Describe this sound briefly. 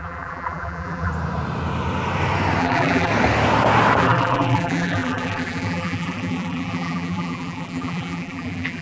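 Electric motor and propeller of a Carbon Cub S+ RC plane buzzing overhead.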